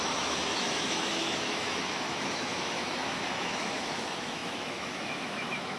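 Steady outdoor rushing noise of wind and road traffic beside the road, with no distinct events.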